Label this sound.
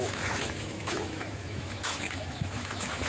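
footsteps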